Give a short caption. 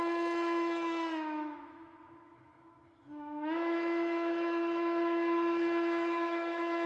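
Steam locomotive whistle blowing four long blasts with short breaks, heard from aboard the moving train over the clatter of its wheels. After a break, two more long, steady blasts on a steam whistle come in clean, without the rail noise.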